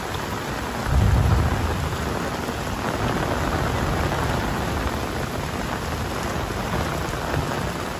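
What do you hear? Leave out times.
Heavy rain falling steadily, an even hiss with no break.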